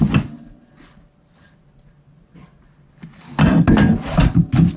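Old metal car parts, exhaust and emission-system pieces, clanking and shifting in a cardboard box as they are handled, with the cardboard rustling. A brief clatter at the start, then a louder run of knocks and rustling about three and a half seconds in.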